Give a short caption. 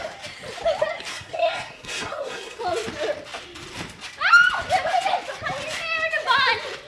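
Young girls shouting, squealing and laughing as they bounce on a trampoline.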